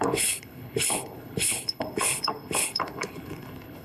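Vacuum brake bleeder on the rear bleeder valve of an Austin-Healey Sprite, worked in a quick series of short hisses, about two a second, as it sucks air and brake fluid through the brake line. The hisses thin out toward the end.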